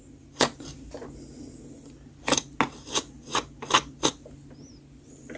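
Soldering iron's T12 spatula tip being cleaned: a faint single click about half a second in, then six short scratchy clicks in quick succession from about two and a half seconds in.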